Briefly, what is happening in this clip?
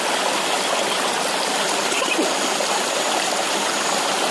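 Steady rush of a river flowing close by, with a faint high whine that comes and goes.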